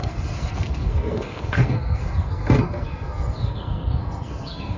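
Riverside ambience: birds chirping faintly over a low steady rumble, with a few light knocks about two and three seconds in and again near the end.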